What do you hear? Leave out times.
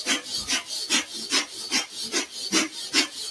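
Bhastrika pranayama: a person breathing forcefully and rapidly through the nose, each inhale and exhale a short hissing rasp of air in a quick, even rhythm.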